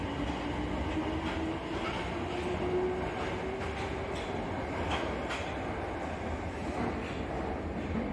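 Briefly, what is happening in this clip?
Tokyo Metro Marunouchi Line subway train pulling out of the station, with wheel and rail rumble and a motor whine that rises in pitch as it speeds up.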